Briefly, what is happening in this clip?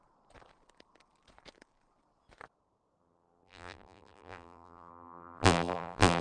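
Footsteps on a dirt path, light and irregular.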